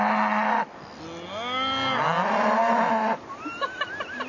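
Cows mooing: a long moo ends about a second in, and another, about two seconds long, rises in pitch and then holds. Fainter, shorter calls follow near the end.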